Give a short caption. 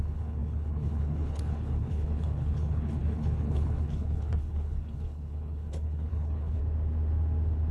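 A car driving on a city road, heard from inside the cabin: a steady engine and road-noise drone.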